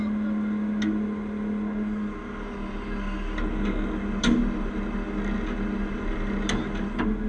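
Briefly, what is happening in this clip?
Heavy truck engine running steadily.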